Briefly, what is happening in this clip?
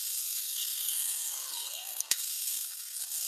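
Electric miter saw and benchtop table saw running and cutting wooden boards, a hissing, high-pitched cutting noise heard as a string of short clips that switch abruptly from one cut to the next.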